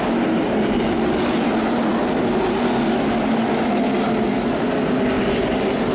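NASCAR Nationwide Series stock cars' V8 engines running at speed on the road course, a steady loud drone of several cars passing.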